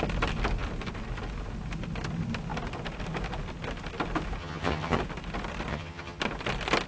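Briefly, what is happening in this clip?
Rain falling on a car, heard from inside the cabin: a steady patter with single sharper drop ticks now and then. A low rumble swells a few times underneath.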